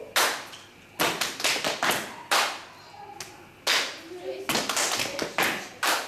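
Hand claps from dancers during a routine: about ten sharp claps at uneven intervals, each ringing briefly in the room.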